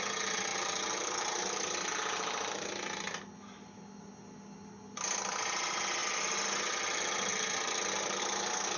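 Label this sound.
wood lathe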